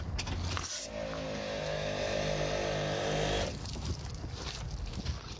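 An air chuck hissing sharply as it goes onto a tire valve about a second in, then compressed air from an ARB twin compressor flowing through the hose into the tire with a fast, even pulsing for about two and a half seconds before cutting off.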